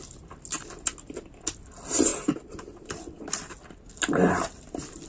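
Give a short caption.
A man eating mashed food with his hand from a steel plate: scattered chewing and lip-smacking clicks.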